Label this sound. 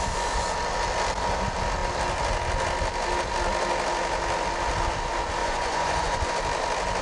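belt sander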